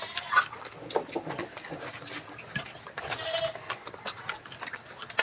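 Eating sounds: chewing and scattered small clicks, with a run of about five short, very high chirps in the middle.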